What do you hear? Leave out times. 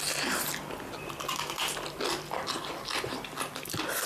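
Two people slurping spicy instant noodles and chewing wetly, with many small sharp clicks and smacks throughout and a few louder slurps.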